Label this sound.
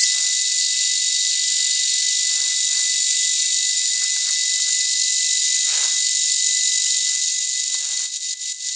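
metal lathe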